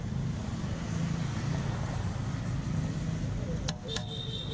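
Steady low rumble of street background; near the end a steel plate is set down on a steel pot, giving two quick metallic clinks and a ringing tone that fades after about a second and a half.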